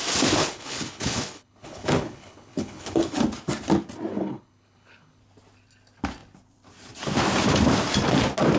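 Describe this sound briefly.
Household handling sounds: a series of thuds and knocks as books and bags are set down.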